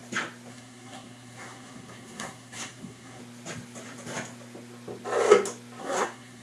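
Wooden flag display case being handled and shifted on a table-saw top: scattered light knocks and scrapes of wood on the table, with two louder clattering knocks close together about five and a half seconds in, over a steady low hum.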